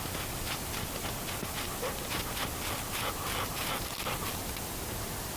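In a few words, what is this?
dog footsteps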